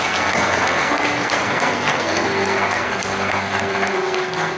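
Congregation applauding, a steady patter of many hands clapping.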